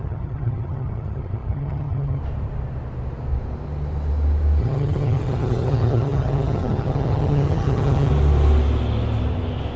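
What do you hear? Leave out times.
Road traffic passing.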